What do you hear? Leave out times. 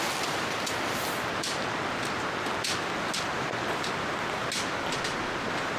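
Several sharp clicks and knocks at irregular intervals, over a steady hiss.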